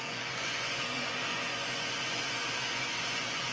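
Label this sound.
freeze dryer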